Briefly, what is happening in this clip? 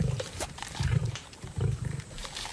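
Lions growling while feeding on a carcass.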